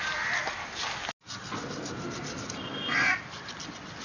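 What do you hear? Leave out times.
A knife scraping scales off a tilapia in quick rasping strokes.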